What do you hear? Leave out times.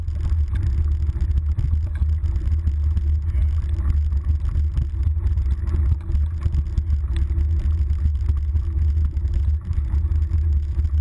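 Mountain bike rolling fast down a rough dirt trail, heard through a handlebar-mounted GoPro Hero: a loud, steady low rumble of wind and vibration with constant rattles and knocks from the bumpy ground.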